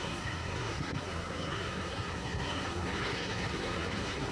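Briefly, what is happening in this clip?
Outdoor gas wok burner running steadily under a steel wok that is being heated to burn in its seasoning.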